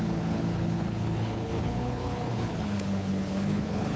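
Motorboat running fast at planing speed: a steady engine drone with water rushing and hissing along the hull.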